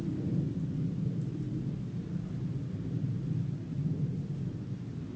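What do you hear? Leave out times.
Wind buffeting the microphone.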